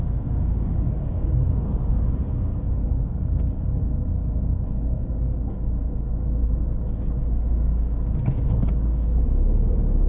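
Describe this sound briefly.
Volvo S40's 1.6-litre turbodiesel engine and tyre noise as the car drives along at a fairly steady pace, a continuous low rumble with a faint engine hum over it.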